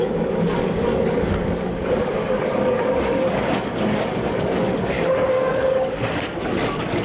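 Heritage electric tram rolling past close by, its wheels clicking over the rails with a steady whine running under the rolling noise.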